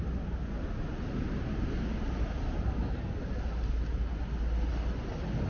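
Wind rumbling on the microphone over the steady wash of sea waves, a low, even noise.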